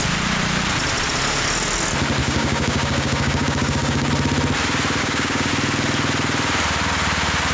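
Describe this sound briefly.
Rain falling steadily.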